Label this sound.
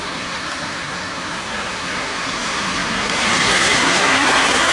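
vehicle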